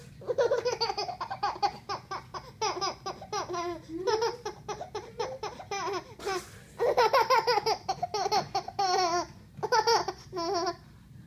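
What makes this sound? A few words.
baby laughter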